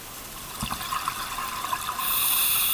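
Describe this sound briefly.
Scuba diver breathing through a regulator underwater: slow breaths.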